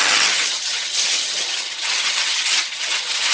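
Plastic bubble wrap crinkling and crackling as it is handled and unwrapped, an irregular run of small crackles, busiest about the first half second.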